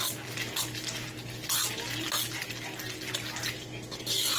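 Metal fork stirring macaroni and cheese in a stainless steel bowl: a handful of irregular scrapes and clinks of metal on metal, mixing in melting butter.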